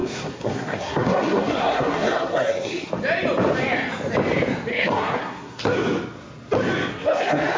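A wrestler slammed onto the ring mat about two and a half seconds in, with voices shouting. Near the end come three sharp slaps about a second apart: the referee's hand hitting the mat for the pin count.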